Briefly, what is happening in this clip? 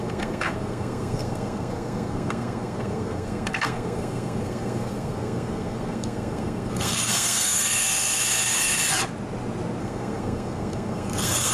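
Cordless drill driving two screws into a wooden high chair.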